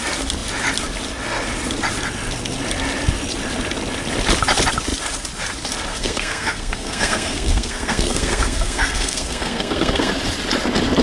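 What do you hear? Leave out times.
Mountain bike being ridden along a dirt trail: a steady rush of tyre and riding noise with frequent knocks and rattles as the bike goes over bumps.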